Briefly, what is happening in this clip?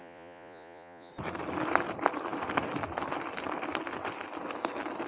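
Birds chirping.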